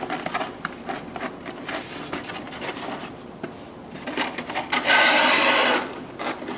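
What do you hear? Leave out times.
Expanded polystyrene foam containers rubbing and scraping against each other as they are pressed down and seated in a stack. A few light knocks come first.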